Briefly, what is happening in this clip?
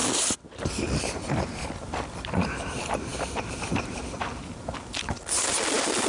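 A person slurping hot kalguksu noodles.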